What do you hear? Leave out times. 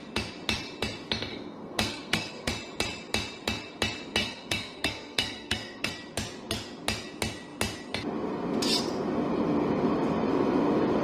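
Hand hammer forging a red-hot Damascus steel knife blade on an anvil.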